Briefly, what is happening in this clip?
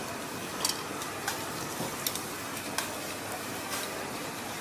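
Steady hiss of a gas burner and frying in a small metal pan, with a metal ladle clinking against the pan several times at irregular intervals as noodles are stirred.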